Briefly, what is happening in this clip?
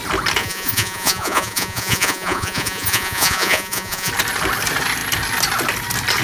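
AmmoBot MK1 motorized progressive reloading press cycling continuously while loading 9mm Luger cartridges: a steady mechanical clatter full of sharp metallic clicks and clinks.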